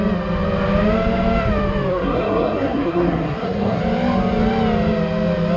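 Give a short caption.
Racing quadcopter's four motors and propellers whining, recorded from its onboard camera.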